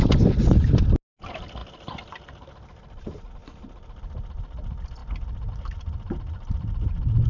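Small waves lapping and trickling against the hull of a small fishing boat, with scattered light ticks and knocks. It opens with a loud low rumble on the microphone that cuts off abruptly after about a second and a half.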